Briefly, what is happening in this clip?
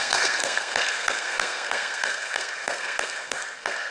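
Audience applause.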